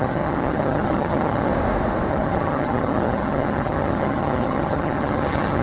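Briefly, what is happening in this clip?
Rough winter storm surf breaking along the beach in a steady, unbroken roar, with gusty wind rumbling on the microphone.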